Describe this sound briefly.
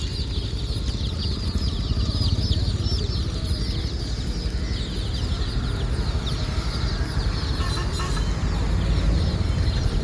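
A large flock of young chicks peeping constantly, many overlapping high chirps at once, over a steady low rumble.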